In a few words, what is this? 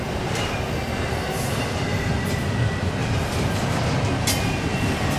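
freight train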